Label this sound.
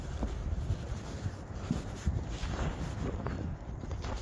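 door knock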